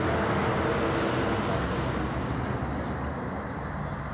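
Street noise with a motor vehicle's engine running, slowly fading.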